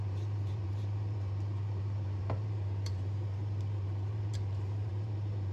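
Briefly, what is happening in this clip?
A steady low hum with a hiss under it throughout.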